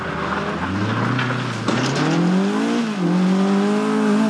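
Mk1 Volkswagen Golf rally car's engine accelerating hard, its note climbing, dipping once at an upshift about three seconds in, then rising again and holding high.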